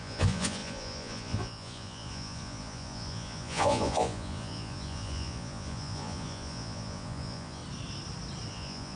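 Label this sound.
chopping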